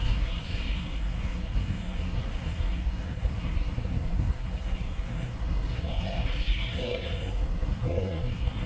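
Steady low outdoor rumble with small birds chirping high, briefly near the start and again about five and a half seconds in. From about halfway, a bird gives a low cooing call of four notes: the first rises and falls, and the three shorter ones after it are lower.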